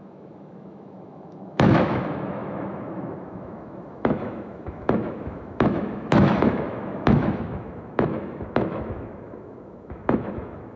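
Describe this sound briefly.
Aerial firework shells bursting: a fading rumble.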